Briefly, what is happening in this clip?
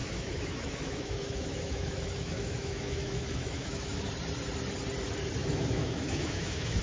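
Pressure washer running, its spray hissing steadily over a low engine rumble.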